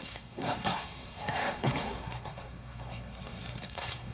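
Plastic wrap crinkling and tearing as fingers peel it off a DVD case, in irregular crackles, with a sharp click about one and a half seconds in.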